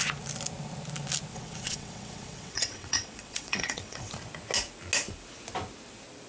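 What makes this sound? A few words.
sawdust rustling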